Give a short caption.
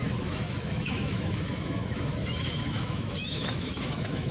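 A few short, high chirps and squeaks from animals over a steady low rumble of outdoor background noise.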